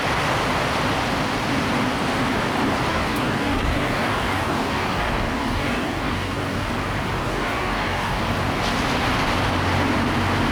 Dabaisha Diving Area, Lüdao Township - At the beach
At the beach, sound of the waves
Zoom H2n MS +XY
30 October 2014, 14:52